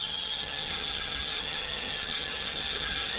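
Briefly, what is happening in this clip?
Cordless drill boring a pilot hole into the wall for a lag bolt. A couple of clicks come first.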